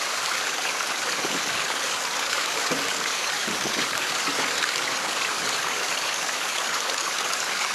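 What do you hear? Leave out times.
Shallow creek running over rocks close by: a steady rush of flowing water.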